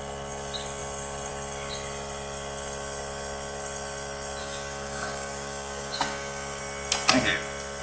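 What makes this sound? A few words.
tally counter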